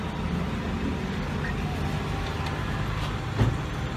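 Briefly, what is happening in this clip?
Steady low rumble of passing street traffic.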